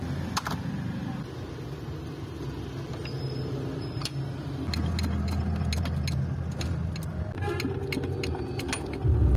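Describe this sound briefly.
Sharp metallic clinks and taps as a motorcycle crankshaft and its ball bearing are handled and seated in a steel bearing-puller jig, over a steady low hum.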